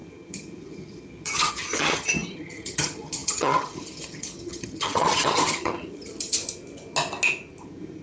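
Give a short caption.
Metal spoon clinking and scraping against a ceramic mug and a mixing bowl while scooping thick beaten coffee mixture into the mug. Scattered single clinks.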